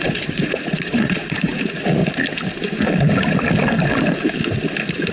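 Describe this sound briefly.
Underwater sound on a coral reef: a steady wash of water noise, with many sharp, irregular clicks and crackles typical of a reef heard underwater.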